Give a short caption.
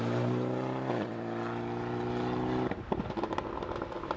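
Rally cars at full throttle on a tarmac stage.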